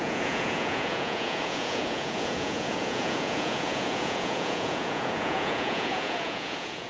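Ocean surf breaking and washing up a beach: a steady rush of waves that swells just after the start and eases off near the end.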